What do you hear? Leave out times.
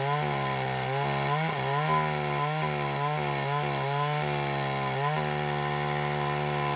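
Petrol chainsaw cutting through a log, the engine at high speed with its pitch wavering as the chain bites into the wood.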